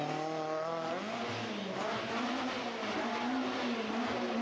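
Citroën Saxo rally car's engine revving hard, its pitch rising and falling through the first second or so, then running on under a rougher, noisier rush as the car leaves the road into the bushes.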